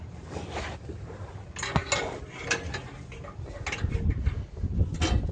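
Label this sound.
hand tools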